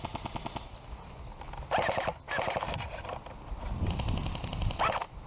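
Airsoft gun firing a full-auto burst, a rapid, even rattle of shots lasting a little over a second. After it come several louder, short bursts of noise.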